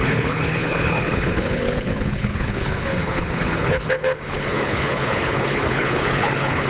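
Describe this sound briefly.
Bajaj Dominar 400's single-cylinder engine running under way through traffic, with road and wind noise on the helmet-mounted camera's mic.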